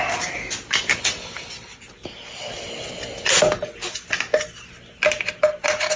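Sharp clicks and knocks of a Spuhr stock assembly being handled and fitted onto a PTR91 rifle: a few clicks about a second in, one loud click about three and a half seconds in, then a quick run of clicks near the end.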